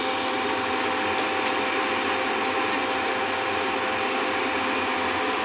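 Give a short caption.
Hyundai Robex 215L crawler excavator's diesel engine running steadily as the machine tracks up onto a flatbed truck and swings round on it.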